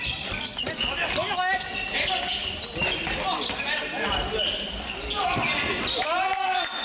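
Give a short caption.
Handball bouncing and slapping on a sports hall floor as players dribble and pass, mixed with many short knocks and voices calling out throughout, in an echoing hall.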